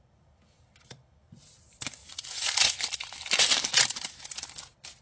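Foil wrapper of a trading-card booster pack crinkling as it is torn open and handled. The crinkling starts about two seconds in and lasts about three seconds, in uneven crackly bursts.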